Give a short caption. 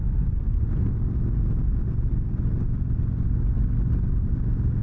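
Yamaha V-Star 1300's V-twin engine running steadily at highway cruising speed, under a constant rush of wind and road noise.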